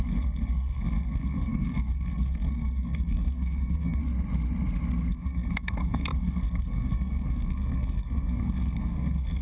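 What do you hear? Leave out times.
Steady wind rumble on a GoPro's microphone while riding a road bike, with a few brief sharp clicks.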